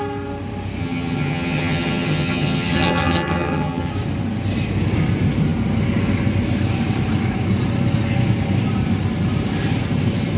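Diesel locomotive horn sounding a steady chord that stops about half a second in, then a second blast about three seconds in, while a long train of passenger coaches runs past with a steady rumble of wheels on rails.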